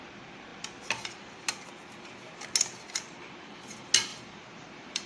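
An aluminium cake tin knocking and clinking against a ceramic plate as a chilled cake is turned out of it: scattered sharp knocks, the loudest about four seconds in and another near the end.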